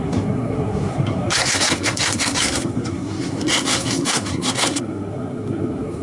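Crispy fried garlic chips poured from a bag onto plates of fried rice: a rapid, crisp pattering of small pieces landing, in two bursts of about a second each, a second apart.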